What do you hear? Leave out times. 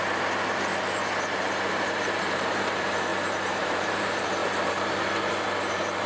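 Ponsse forestry forwarder's diesel engine running steadily under load as the machine drives through deep snow, with a high squeal that wanders in pitch.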